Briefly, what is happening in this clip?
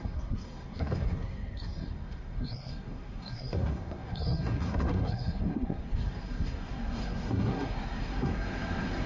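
A motor vehicle running close by.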